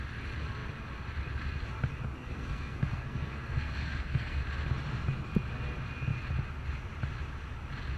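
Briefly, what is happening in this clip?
Wind rushing over the microphone of a moving bicycle, mixed with the steady noise of road traffic and tyres on the street, with small irregular knocks.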